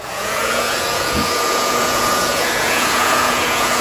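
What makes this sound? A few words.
hair dryer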